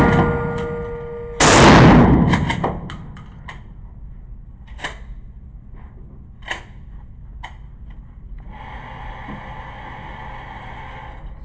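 Two shotgun blasts echoing loudly off the concrete of an indoor range, the first just at the start and the second about one and a half seconds in, each with a long decaying boom. Small clicks of gun handling follow, then a steady motor whine for a couple of seconds near the end as the target carrier runs the paper target back up the lane.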